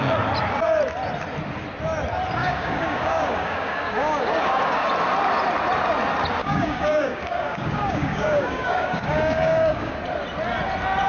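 Live basketball game sound: sneakers squeaking on the hardwood court and a ball bouncing, over steady crowd chatter.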